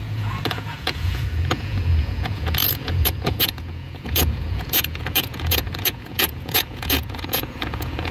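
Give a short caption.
Hand ratchet clicking in quick, irregular runs as bolts are tightened.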